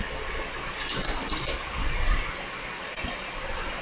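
Computer keyboard keys clicking faintly: a quick run of several keystrokes about a second in, then a single click near the end.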